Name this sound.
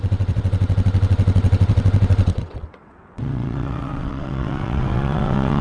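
motorcycle engine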